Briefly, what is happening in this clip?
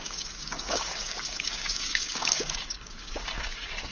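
Water from a pipe pouring and splashing into a metal bowl of cooked noodles being rinsed by hand, with a steady trickle and small drips plinking throughout.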